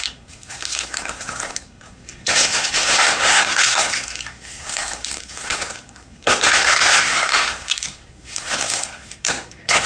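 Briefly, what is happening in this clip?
Hardened baking-soda chunks crumbling, as a spoon scrapes through them in a bowl and they are crunched in the mouth. The sound comes in repeated bursts of crisp crumbling.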